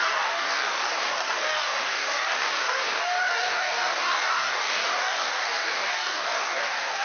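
Live audience applauding, a steady spread of clapping that eases off slightly near the end.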